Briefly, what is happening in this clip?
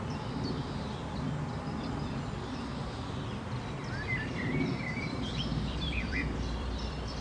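Outdoor ambience: a steady low background rumble with small birds chirping and twittering in two spells.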